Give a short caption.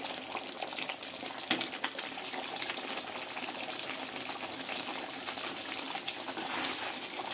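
Chicken curry simmering and bubbling in a steel pot while a metal ladle stirs it, clicking and scraping against the pot.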